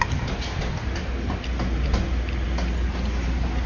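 Metal spoon clicking and scraping against a stainless steel bowl as rice is scooped up, a scatter of light, irregular ticks.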